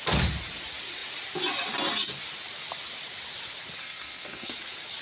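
Insect chorus shrilling steadily on one high note, with a single sharp knock about a third of a second in and a few faint clinks and rustles around two seconds in.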